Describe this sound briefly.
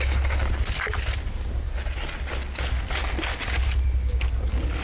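Aluminium foil crinkling and charred banana leaves tearing as a foil-wrapped leaf parcel is pulled open by hand and with a knife: irregular rustles and scrapes.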